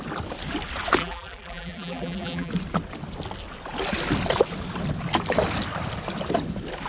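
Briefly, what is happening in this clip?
Sea water slapping and splashing against the hull of a drifting jet ski, with irregular sharp slaps over a steady wash and wind buffeting the microphone.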